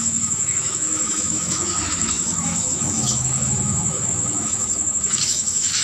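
A cricket trilling steadily at a high pitch, with a faint low hum and a few soft rustles of granules being poured into a basin of water.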